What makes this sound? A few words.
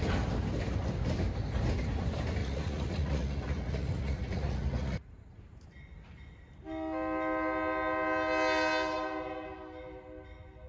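diesel locomotive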